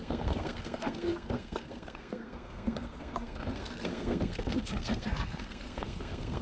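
Mountain bike riding fast down a dirt singletrack: steady wind rumble on the handlebar camera's microphone, with tyre noise and frequent clicks and rattles from the bike over the rough trail.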